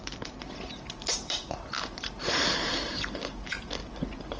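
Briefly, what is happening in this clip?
Close-miked biting and chewing of a chocolate-coated Helados Mexico ice-cream bar.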